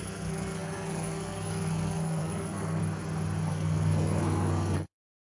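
Cammed 500-horsepower engine of a lifted Chevrolet pickup idling steadily through dual Flowmaster exhausts, a little louder toward the end. The sound cuts off suddenly about four and a half seconds in.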